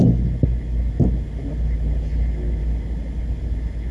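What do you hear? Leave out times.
A football being struck during goalkeeper drills.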